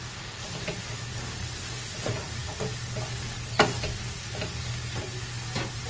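Shrimp and Chinese cabbage stir-fry sizzling in a non-stick wok as it is stirred with a wooden spatula. The spatula scrapes and taps against the pan every second or so, the loudest tap about four seconds in, over a steady low hum.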